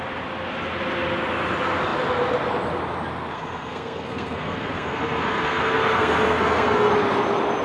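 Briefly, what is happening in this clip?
Heavy diesel truck passing on a highway.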